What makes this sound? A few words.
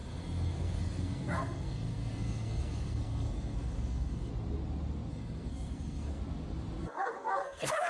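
dog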